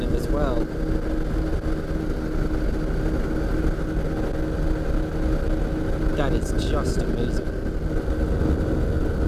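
Steady drone of a P&M Quik flexwing microlight's engine and propeller in cruise, heard from the open cockpit with heavy wind rush on the microphone. Brief snatches of a voice come just after the start and again about six and a half seconds in.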